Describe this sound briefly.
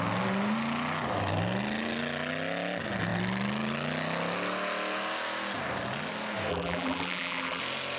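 Lifted mud truck's engine revved hard over and over.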